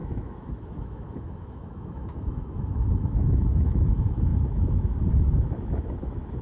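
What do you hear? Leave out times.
Wind buffeting the microphone of a camera riding along on a moving road bicycle.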